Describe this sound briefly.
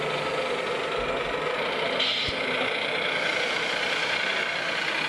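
Simulated diesel truck engine from a radio-controlled model heavy-haul truck, running steadily at idle to low speed with a diesel rattle. There are a few brief breaks in the sound.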